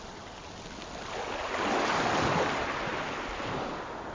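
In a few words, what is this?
water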